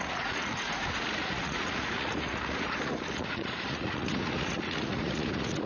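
Wind buffeting the microphone over the hiss and scrape of dog-sled runners gliding on snow, broken by frequent small knocks and scrapes.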